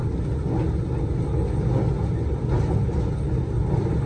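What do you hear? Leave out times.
Diesel locomotive running under way, heard from on board: a steady low engine and running rumble with a few sharp clicks from the wheels over the rails.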